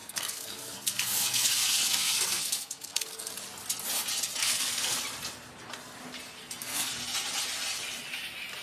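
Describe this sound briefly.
Automatic banana chips packing machine running: dry banana chips rattle and clatter in its rotating measuring-cup filler as they are swept into the cups and dropped into the bags.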